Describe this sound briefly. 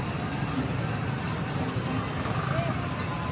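Many motorbike and scooter engines running in a jammed street, a steady low rumble, with people's voices and calls over it.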